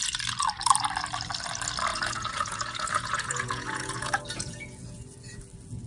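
White wine poured into a wine glass, splashing and gurgling, stopping about four and a half seconds in.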